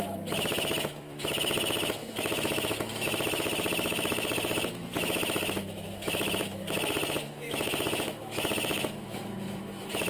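Airsoft M4-style rifle firing on full auto: about a dozen rapid clattering bursts, each half a second to a second and a half long, with short pauses between them and a high whine during each burst.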